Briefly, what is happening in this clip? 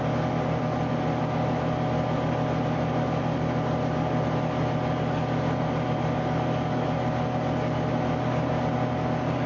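GM TDH-5303 transit bus's two-stroke Detroit Diesel engine running steadily under way.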